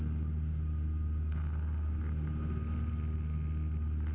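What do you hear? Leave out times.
Piper PA-30 Twin Comanche's two four-cylinder Lycoming engines and propellers droning steadily, heard from inside the cabin, with a faint high tone coming and going.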